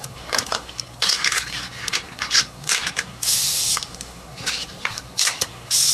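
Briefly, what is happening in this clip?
Steel pipe-threader dies and their wire spring clips clicking and clinking against each other as they are handled, with stretches of rustling paper towel, over a low steady hum.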